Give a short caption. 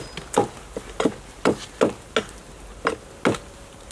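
Wood being worked by hand.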